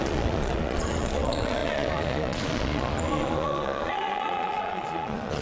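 Futsal ball being kicked and bouncing on a sports hall floor, sharp knocks among players' shouts, all echoing in the hall.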